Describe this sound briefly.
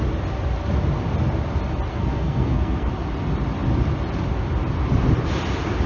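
Seoul Metro Line 3 subway train heard from inside the car, running along the track with a steady low rumble.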